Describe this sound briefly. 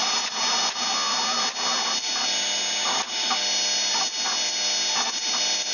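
Small CNC machine milling.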